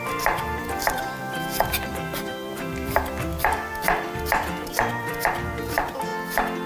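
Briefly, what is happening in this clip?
Chef's knife slicing radishes on a wooden chopping board.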